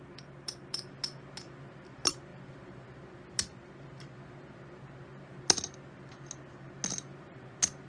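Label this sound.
poker chips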